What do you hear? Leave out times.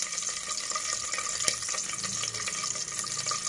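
Whole spices and cashews sizzling in hot oil and ghee in an aluminium pressure cooker: a steady hiss with scattered small crackles and pops.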